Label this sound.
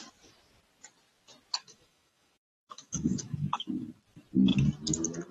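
voice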